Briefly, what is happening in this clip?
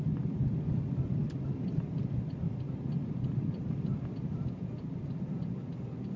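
Steady low road and engine noise inside a car driving slowly on a snow-covered road.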